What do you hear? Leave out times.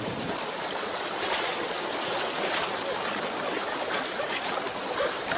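Fast white-water river rushing steadily.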